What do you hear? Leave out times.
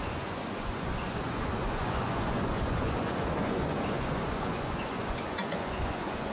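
Steady rushing noise of a large electric fan blowing air onto a charcoal fire.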